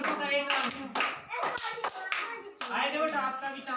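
A group of children clapping their hands, with children's voices calling over the claps.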